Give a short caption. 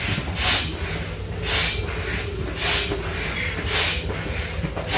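Manual air pump inflating an inflatable kayak's chamber.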